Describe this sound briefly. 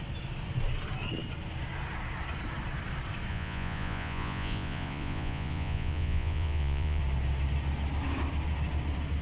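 Truck engine and road noise heard from inside the cab as a steady low rumble.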